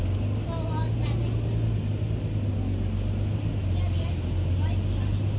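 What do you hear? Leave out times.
Diesel engine of a Wright Gemini 2 double-decker bus, heard from inside the lower deck as a steady low drone.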